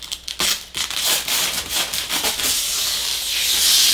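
Scratchy rubbing and rustling of packaging as the laser enclosure's parts are pulled out and handled, with short crackles throughout, getting louder and hissier toward the end.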